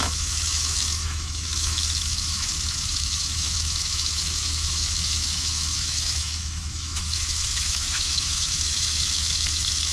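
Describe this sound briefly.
Redfish fillet pan-frying in oil in a small skillet over a portable propane camp stove, with a steady sizzle.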